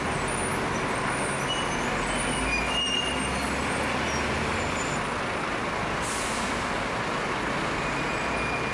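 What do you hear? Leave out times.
Routemaster double-deck diesel buses running in street traffic as they pass close by, engines rumbling steadily.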